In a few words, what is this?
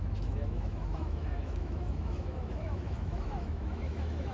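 traffic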